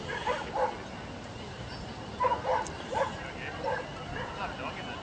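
A dog barking in short, high barks: a pair about half a second in, then a quicker run of barks from just under two and a half seconds in.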